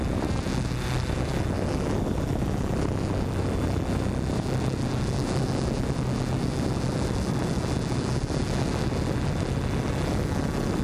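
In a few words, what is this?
drone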